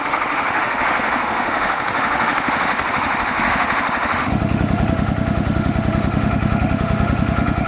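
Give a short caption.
A power tiller's single-cylinder diesel engine running under load as it works a wet, muddy field, with a fast, steady knocking chug.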